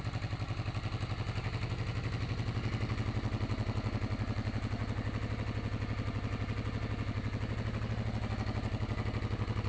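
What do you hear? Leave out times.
1986 Honda Shadow VT500's V-twin engine idling steadily.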